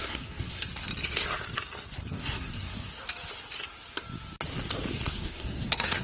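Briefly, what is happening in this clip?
Whole small field crabs sizzling in hot oil as they are stir-fried in a steel wok, with a metal spatula scraping the pan and the shells clicking and clattering as they are turned.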